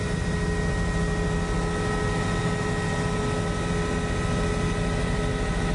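Helicopter running steadily: a constant loud drone with a fast low pulsing and several steady whining tones, unchanging throughout.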